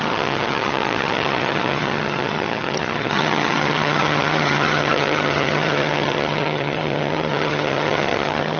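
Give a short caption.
Steady noise of idling diesel semi-trucks at a truck-stop fuel island.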